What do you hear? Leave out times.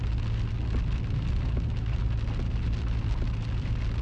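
Heavy rain hitting a moving car's windshield and roof, heard from inside the cabin, over a steady low drone of engine and tyres on the wet highway.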